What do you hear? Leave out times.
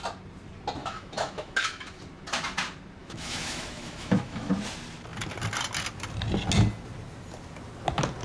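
Small yellow metal braising pots clattering and clanking against each other as they are handled and stacked.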